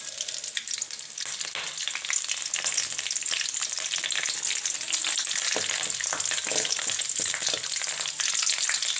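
Fresh curry leaves spluttering and crackling in hot oil in a metal pan, with scrapes of a steel ladle stirring them in the second half.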